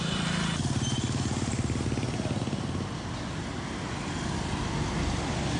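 Roadside traffic noise, with a small vehicle engine running loudly for a couple of seconds starting about half a second in, then a steady background hum of the street.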